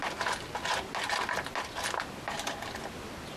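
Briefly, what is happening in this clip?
Small loose metal and plastic washers clicking and rattling against each other and the plastic as fingers rummage through a small parts bin, in quick irregular clicks.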